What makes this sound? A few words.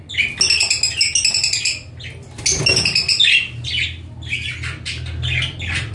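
bird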